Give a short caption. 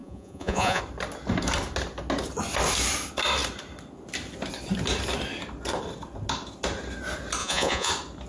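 Irregular sharp clicks, knocks and rattles of hard plastic parts being handled and pressed home. It is a fridge freezer's ice dispenser unit being worked up into its slots and clipped into place.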